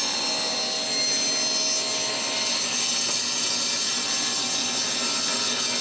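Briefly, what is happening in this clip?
Table saw running, its blade crosscutting a wide wooden cabinet-door panel: a steady motor and blade whine under the rasp of the cut.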